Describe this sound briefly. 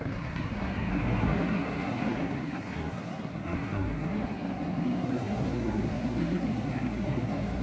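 Diesel engine of a JCB backhoe loader working under load.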